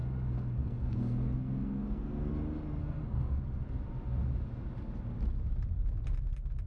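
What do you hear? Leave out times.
Car engine heard from inside the cabin, revving up and easing off again and again as the car accelerates and slows through the turns of a track layout, its pitch climbing and dropping several times.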